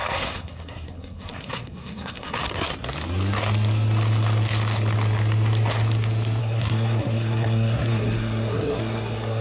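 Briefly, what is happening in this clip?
Plastic bag of raised-bed and potting mix crinkling and crackling as it is carried.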